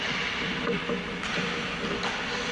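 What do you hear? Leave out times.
Ice hockey practice.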